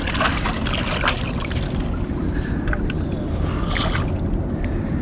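Handling noise from a handheld camera rubbing against a jacket: a few soft rustles and small clicks over a steady low rumble on the microphone.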